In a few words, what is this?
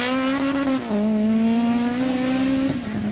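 rally car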